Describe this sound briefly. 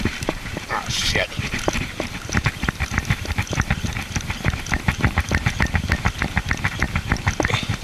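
Spinning reel being cranked steadily to wind in line, its gearing giving a rapid, even clicking over a low handling rumble close to the microphone.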